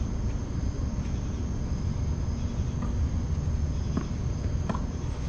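Crickets chirping, a steady high-pitched drone over a low background rumble, with a few faint knocks about four seconds in.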